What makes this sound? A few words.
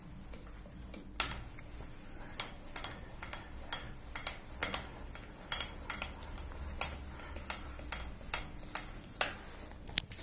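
clicks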